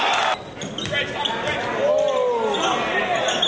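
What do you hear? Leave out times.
Basketball game in a gym: the ball bouncing on the hardwood court under the steady calling and shouting of many voices from the crowd and players.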